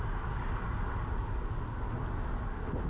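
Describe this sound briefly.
Steady wind rumble on a GoPro microphone riding a bicycle along a road, with a car passing in the opposite lane.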